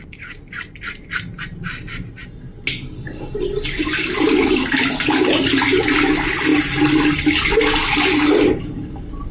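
Safety razor scraping through shaving foam and stubble in short quick strokes, about three a second. After a click, a louder steady rushing like running tap water lasts about five seconds, fitting the razor being rinsed, and stops shortly before the end.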